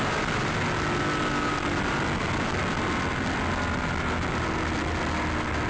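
1964 Chevelle drag car's engine and wind noise, loud and steady, heard inside the cabin. The noise eases off slowly as the car slows down after crossing the finish line.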